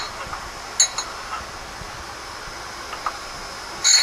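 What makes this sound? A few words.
surface grinder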